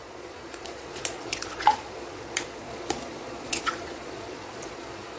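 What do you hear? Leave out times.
Eggs being beaten in a glass measuring jug.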